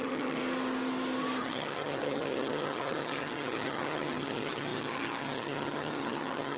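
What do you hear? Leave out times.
Stick vacuum cleaner running steadily while it is pushed over a tiled floor: an even motor hum over a rush of air.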